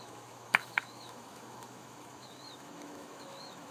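Two sharp metallic clacks about a quarter second apart: a thrown steel pétanque boule striking the boules on the court.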